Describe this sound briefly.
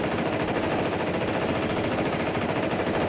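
Recorded machine-gun fire.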